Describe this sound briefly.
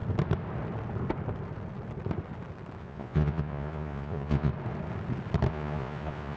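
Daytime aerial firework shells bursting overhead: a string of sharp, echoing bangs over a continuous low rumble.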